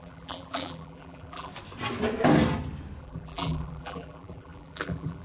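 Small clicks and knocks of whiteboard markers being picked up and uncapped, as a dried-out marker is swapped for another, with a louder clatter about two and a half seconds in.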